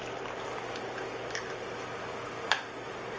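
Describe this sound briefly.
Soy-garlic sauce simmering in a pot, a steady bubbling hiss, with a few sharp clicks.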